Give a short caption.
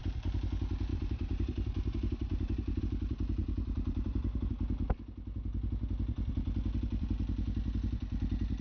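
Kawasaki KLE's parallel-twin engine idling steadily, with an even, unchanging exhaust pulse.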